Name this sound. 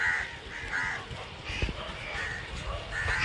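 crow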